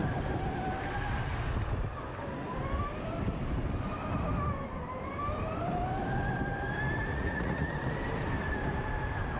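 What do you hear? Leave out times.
Electric go-kart's motor whining, its pitch climbing as the kart accelerates and sliding down as it slows for the corners, over a steady low rumble.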